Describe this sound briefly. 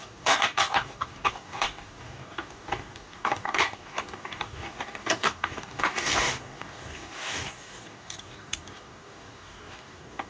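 Sheet-metal cover of a switch-mode power supply being fitted and screwed down: irregular clicks and taps of metal and a screwdriver.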